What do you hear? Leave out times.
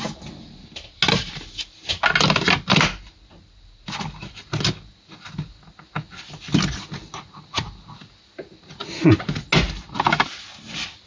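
Hands handling a panel-mounted autopilot control head: scattered plastic clicks and knocks.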